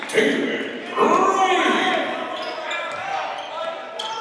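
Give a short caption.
A basketball bouncing on a hardwood gym floor during play, with indistinct players' voices calling out, echoing in a large gym.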